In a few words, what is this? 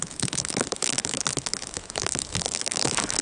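wind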